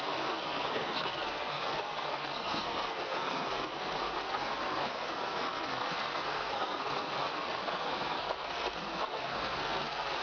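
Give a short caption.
River water rushing steadily: a constant, even hiss of flowing current.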